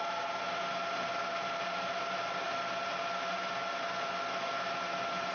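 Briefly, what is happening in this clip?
Colchester 1800 manual lathe running under cut, its tool turning a Delrin workpiece: a steady two-tone whine over a constant hiss of cutting.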